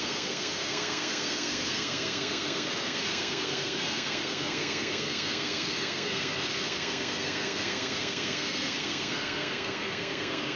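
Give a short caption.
Steady hum and whir from a parked TGV Duplex double-deck high-speed train, its onboard equipment running while it stands at the platform, with a few level tones under the noise.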